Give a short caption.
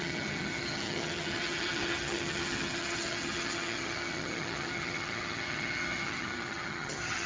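Steady mechanical hum of a powered-up CNC cylindrical grinder running, with one steady mid-pitched tone in it.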